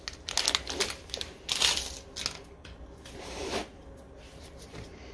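Crinkling and rustling of the small clear plastic packet of an SKF 6001-2RS bearing being handled in nitrile-gloved hands, in several bursts through the first two-thirds.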